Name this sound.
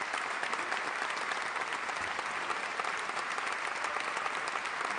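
audience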